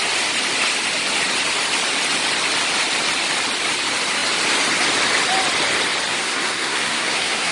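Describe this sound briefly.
Heavy hail and rain pelting down in a storm, a loud, steady, dense din with no let-up.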